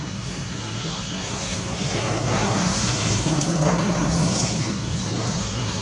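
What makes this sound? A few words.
engine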